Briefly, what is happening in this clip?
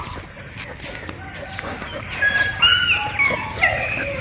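Thai Ridgebacks and a beagle play-fighting.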